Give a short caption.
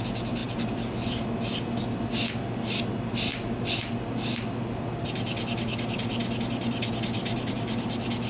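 A nail buffer rubbing over fingernails: stretches of steady sanding hiss alternate with runs of short, quick strokes.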